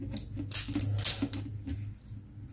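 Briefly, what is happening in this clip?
Sharp clicks and snaps of small plastic and metal parts as a Baofeng UV-5R handheld radio's circuit board and metal chassis are worked free of its plastic front housing.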